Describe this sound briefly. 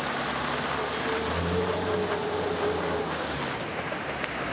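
Diesel engines of a Nissan Navara ute and a bogged Toyota Prado revving under load as the Navara tows the Prado out of deep mud on a recovery strap. The revs rise and fall repeatedly over a steady rush of tyre and mud noise.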